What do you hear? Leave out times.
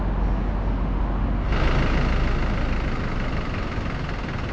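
City street traffic noise.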